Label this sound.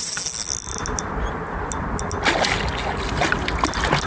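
fishing reel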